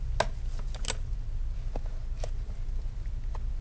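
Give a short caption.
Retaining clips of an HP x360 14m laptop's bottom cover snapping loose as a metal pry tool works around the seam: sharp clicks at uneven intervals, a few much louder than the rest, over a steady low hum.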